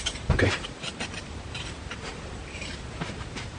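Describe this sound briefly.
Hand tool scraping and clicking against the clay forge body while a hole is opened up.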